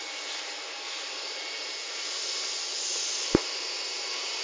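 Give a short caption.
CNC milling machine running inside its enclosure: a steady hiss with a few faint steady whines, swelling now and then, and sharp ticks here and there.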